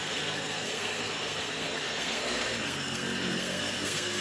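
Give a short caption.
Dyson upright vacuum cleaner running steadily, pushed from carpet onto a rug.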